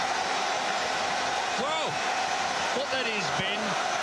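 Stadium crowd cheering, a steady wall of noise, with a few pitched calls that rise and fall about two seconds in and again near the end.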